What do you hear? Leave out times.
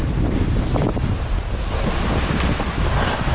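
Wind buffeting the microphone of a moving skier, with the skis scraping and hissing over packed snow in repeated surges through the turns.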